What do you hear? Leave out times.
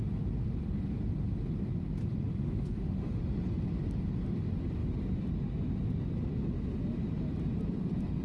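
Cabin noise of a Boeing 737-700 landing: a steady roar of its CFM56 engines and rushing air.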